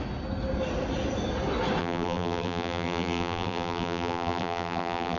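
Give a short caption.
A New York City subway train approaching an underground station: the rumble of wheels on rail builds steadily louder.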